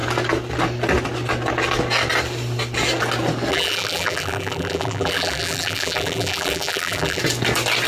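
Cardboard advent calendar box being handled and its perforated door pulled open: scattered taps, scrapes and rustles of cardboard, with crinkling as the treat packet inside is reached.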